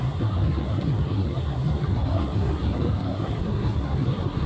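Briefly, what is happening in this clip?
Steady engine and tyre rumble heard from inside a large vehicle cruising on a highway.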